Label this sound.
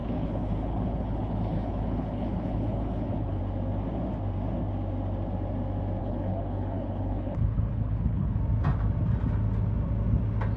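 excavator engine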